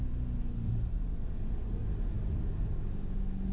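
C7 Corvette Grand Sport's V8 running, heard from inside the cabin as the car drives a wet track, as a steady low hum that settles into one even tone about one and a half seconds in. Under it is a steady hiss of road and spray noise.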